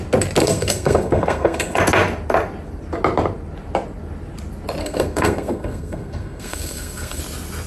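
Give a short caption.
Hands handling kitchen storage containers and glass bottles on a countertop.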